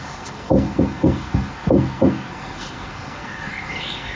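About six knocks in quick succession over a second and a half: knuckles rapping on the carriage window or its wooden frame.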